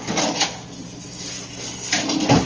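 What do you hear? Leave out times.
A few faint knocks and rustles.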